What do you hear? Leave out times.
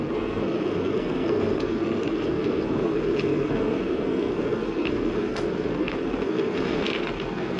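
Steady rumble of road and wind noise from riding a bicycle, with traffic going by and a few faint clicks.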